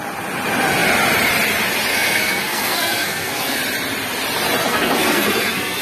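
Express passenger train hauled by an electric locomotive running through a station at speed: the noise of wheels on rails builds to a loud rush about half a second in as the coaches pass close by, swells again near the end, then begins to ease off.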